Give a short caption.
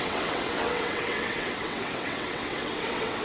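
Bombardier-built R62A subway train pulling away into the tunnel.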